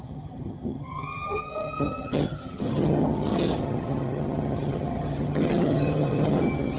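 Electric train standing at a station: a brief rising squeal, then several bursts of air hiss and knocks as its sliding doors work, over the train's steady hum.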